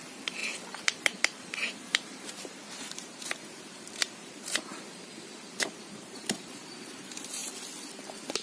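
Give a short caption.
Kitchen knife chopping red onion on a small wooden cutting board.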